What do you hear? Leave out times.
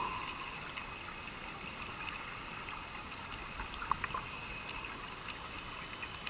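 Scuba diver breathing underwater.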